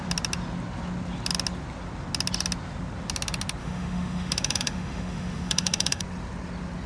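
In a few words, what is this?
fishing reel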